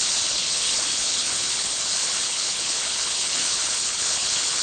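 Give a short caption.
Hypertherm Powermax45 plasma cutter arc hissing steadily as it gouges the heads off steel frame rivets at about 30 amps in expanded metal mode.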